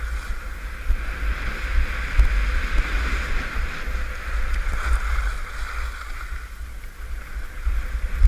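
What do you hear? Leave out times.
Wind buffeting a helmet-mounted camera's microphone during a ski descent, a heavy gusting rumble, over the hiss of skis sliding and carving on packed snow that swells and fades with the turns.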